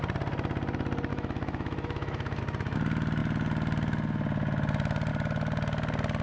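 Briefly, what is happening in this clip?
Tractor's diesel engine running steadily.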